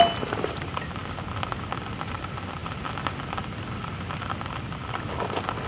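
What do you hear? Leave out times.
Camping gear being handled: backpack and tent fabric rustling in short stretches, with a few sharp clicks and knocks, over a steady outdoor hiss.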